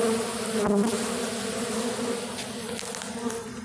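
Honey bee swarm buzzing steadily around a hive box as the bees settle into it, with one louder buzz about a second in.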